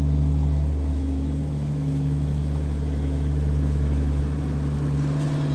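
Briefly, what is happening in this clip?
2009 Avant M635 compact loader's diesel engine running steadily as the machine drives along, with an even low drone.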